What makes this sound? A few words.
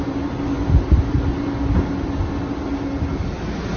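wind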